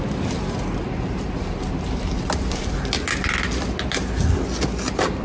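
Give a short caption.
Cardboard shipping box being opened by hand.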